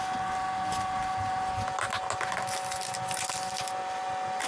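Clip-lock lid of a plastic food storage container being unlatched and lifted: a quick cluster of sharp clicks and snaps about one and a half seconds in, then a packet rustling inside and a couple more clicks near the end. A faint steady hum runs underneath.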